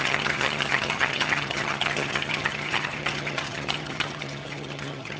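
Audience applause from a large outdoor crowd, many scattered claps that thin out and fade away toward the end.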